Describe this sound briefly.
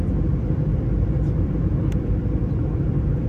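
Jet airliner cabin noise from a seat over the wing: the steady drone of the turbofan engines and rushing airflow, a low, even rumble with no changes.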